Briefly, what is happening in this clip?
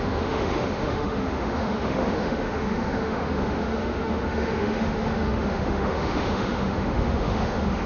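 Heavy diesel machinery running steadily: a dump truck and excavators.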